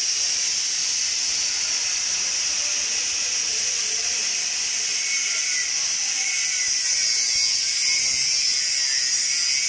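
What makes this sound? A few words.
angle grinder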